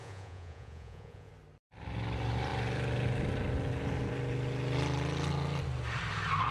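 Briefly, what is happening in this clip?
Turbocharged Ford Windsor 302 V8 in a GAZ-24 Volga revving up and down hard as the car drifts, its note rising and falling over and over.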